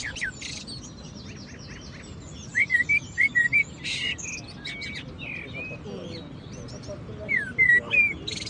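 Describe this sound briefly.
Songbirds chirping in short bursts of quick, high notes.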